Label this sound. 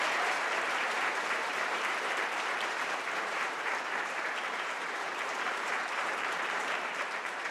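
audience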